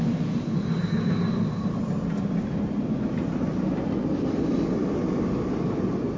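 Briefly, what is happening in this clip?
B&M wing coaster train rumbling along its steel track with a steady whine over the roar.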